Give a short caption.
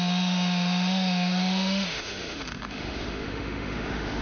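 Stihl chainsaw running at high revs with two brief dips in pitch.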